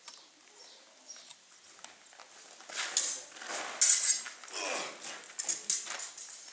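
Steel stage swords clashing in quick metallic clinks, sparse at first and then in thick, louder flurries from about two and a half seconds in, mixed with feet scuffing on gravel.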